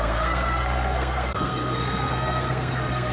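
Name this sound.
bulldozer engine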